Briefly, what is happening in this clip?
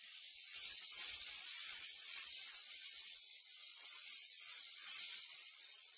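Snake hissing: a continuous high, airy hiss that swells and eases unevenly.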